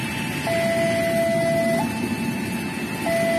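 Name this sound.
crossing alarm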